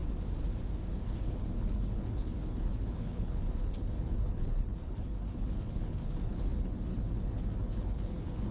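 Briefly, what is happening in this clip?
Steady low rumble of a car driving on a wet road, heard from inside the cabin: tyres on wet asphalt and the engine running at cruising speed, with no change in level.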